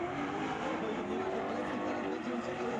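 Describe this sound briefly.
Drift cars' engines revving hard, rising and falling over and over as the drivers work the throttle, with tyres squealing as the cars slide sideways.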